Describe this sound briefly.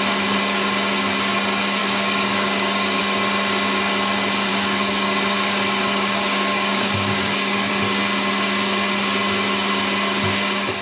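Metal lathe running at a steady speed, a continuous hum with several steady whining tones from its motor and drive, with the odd faint click.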